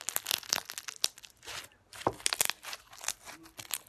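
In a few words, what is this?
slime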